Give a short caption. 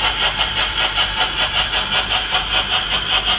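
H0-scale Märklin model freight train running past, its wheels clattering along the metal track in a fast, even rhythm.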